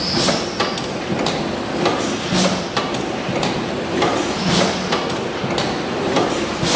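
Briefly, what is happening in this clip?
1914 Richard Hornsby twin-cylinder gas engine running, with a steady rhythm of mechanical clanking and knocks.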